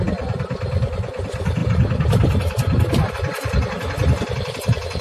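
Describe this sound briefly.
Fishing boat's engine running steadily.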